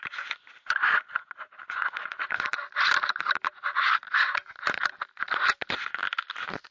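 Close handling noise on the camera: irregular scraping and rustling against its housing, broken by many sharp clicks and knocks, which stops near the end.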